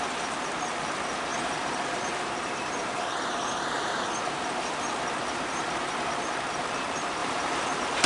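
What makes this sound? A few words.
combine harvester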